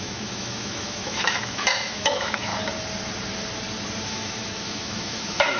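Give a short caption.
Commercial kitchen noise: a steady hiss with scattered clinks and knocks of pans and utensils.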